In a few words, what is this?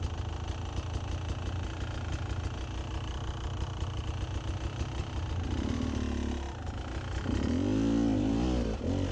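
motorcycle engine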